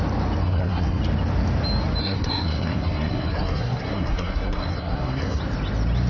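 Steady rush of river water with no break. A brief, faint high chirp about two seconds in.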